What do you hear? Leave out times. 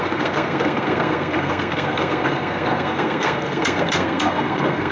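Pot of water boiling hard with eggs in it: a steady rushing bubble.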